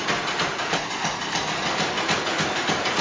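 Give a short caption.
Mechanical power hammer pounding a red-hot steel knife blank on its anvil in rapid, evenly spaced blows.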